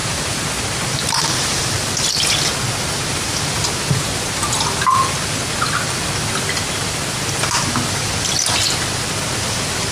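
Soy milk pouring from a carton into a bowl of flour and cereal that is being mixed by hand: faint wet squishes and drips with a few sharp little clicks, quiet in between.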